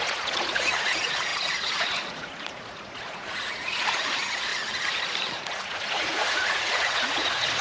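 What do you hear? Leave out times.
Small waves lapping and trickling among shoreline rocks, a continuous uneven wash of water.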